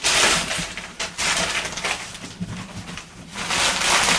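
Metallic gift-wrapping paper being crinkled and torn off a present, in several short bursts of rustling.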